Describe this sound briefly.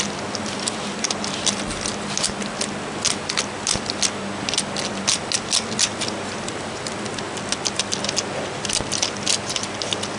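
Plastic Lego Technic parts clicking and rattling as a truck chassis is handled and its parts moved by hand: irregular small clicks throughout.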